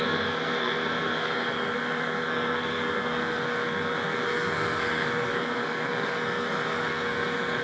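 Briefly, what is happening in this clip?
Rotax 582 two-stroke twin engine of a powered parachute running at a steady speed, with no change in pitch or level.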